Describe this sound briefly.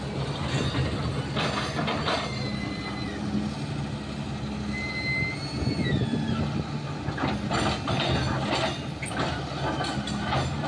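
Caterpillar 320C hydraulic excavator's diesel engine running under load, its pitch shifting as the hydraulics work, while the bucket smashes a concrete block wall. Repeated crashes and scraping of breaking concrete and rubble.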